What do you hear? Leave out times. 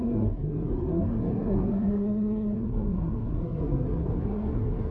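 Volkswagen Golf GTI Performance Pack's turbocharged four-cylinder engine, heard from inside the cabin, launching from launch control and accelerating hard.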